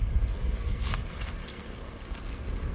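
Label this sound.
pickup truck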